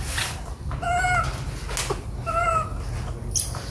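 Baby macaque giving two short high-pitched calls, about a second in and again a second and a half later: a hungry infant begging for its milk. A few light clicks from a spoon stirring milk in a plastic cup.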